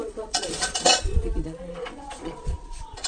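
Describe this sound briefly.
Spoons and other cutlery dropped into a hanging utensil cup on a wall rail, clinking and rattling against the cup and each other in three main clatters.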